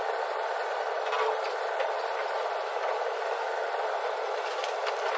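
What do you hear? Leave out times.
JCB 3DX backhoe loader's diesel engine running steadily as it works its bucket, with irregular knocks as earth and stones are dug and dropped into a tractor's trolley.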